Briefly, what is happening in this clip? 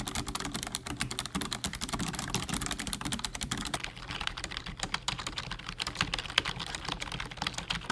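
Fast typing on keyboards as a switch sound test: the Razer Ornata's mecha-membrane keys, which click as they near bottoming out, alternate with a Corsair K70 RapidFire's Cherry MX Speed mechanical switches.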